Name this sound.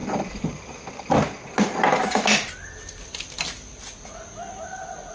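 rooster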